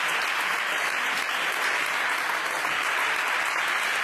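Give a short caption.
Audience applauding: dense, steady clapping that holds at the same level throughout.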